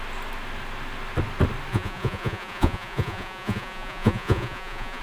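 Computer keyboard keystrokes and mouse clicks: about a dozen irregular taps over three seconds, over a steady background hiss.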